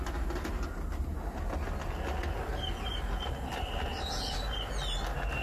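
Hornby Class 59 OO gauge model diesel locomotive running along the track: a steady whir from its motor and wheels, with sharp clicks as the wheels cross rail joints and points.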